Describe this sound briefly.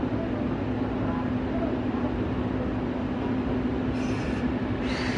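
EF65 electric locomotive standing at the platform with a steady low hum from its running equipment.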